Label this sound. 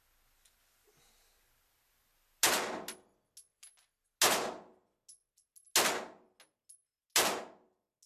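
pistol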